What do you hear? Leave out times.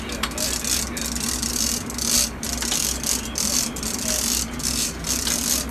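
Big-game trolling reel being cranked hard, its gears ratcheting in repeated bursts as line is wound in against a hooked wahoo, over the steady low drone of the boat's engine.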